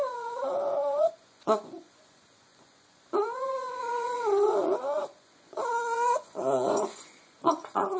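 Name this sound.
dog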